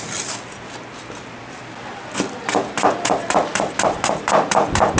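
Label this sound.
knife chopping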